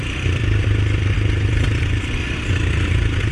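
Honda ATV's single-cylinder four-stroke engine running steadily as the quad rides along a desert trail, a low even drone.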